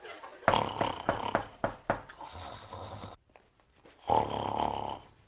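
A person snoring loudly: a long rasping snore about half a second in and a second one about four seconds in.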